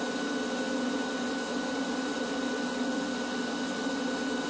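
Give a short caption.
Vacuum cleaner running steadily through a long hose wand, vacuuming dust off a warehouse ceiling; an even motor hum with a steady high whine over it.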